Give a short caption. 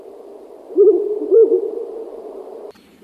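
A series of low hoots, each rising and falling in pitch.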